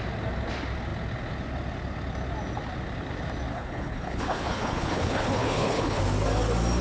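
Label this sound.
vehicle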